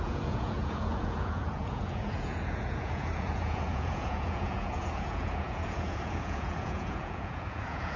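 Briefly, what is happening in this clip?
Freight train of autorack cars rolling past on the rails: a steady low noise of wheels and car bodies moving along the track.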